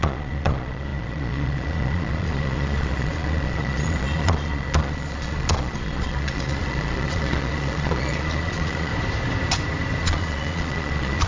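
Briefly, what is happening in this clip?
Cleaver chopping meat on a chopping block: sharp, irregular knocks, sometimes in quick clusters, over a steady low rumble.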